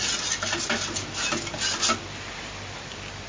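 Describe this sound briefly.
Wire whisk stirring thin rice-flour batter in a ceramic bowl.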